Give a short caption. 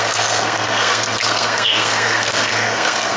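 Hands rubbing and squeezing a damp semolina, onion and spice mixture in a paper plate: soft grainy rustling with scattered sharp crackles, over a faint steady hum. This is water being worked into the dry mix to make pakora batter.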